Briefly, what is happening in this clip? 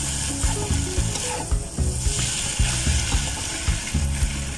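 Kwetiau noodles and vegetables sizzling in a stainless steel wok, stirred and tossed with a spatula that scrapes and knocks against the pan in short irregular strokes over a steady frying hiss.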